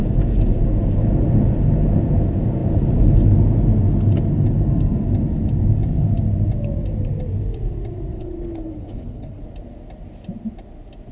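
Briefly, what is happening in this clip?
Steady low road and tyre rumble inside a Toyota Estima Hybrid's cabin while driving.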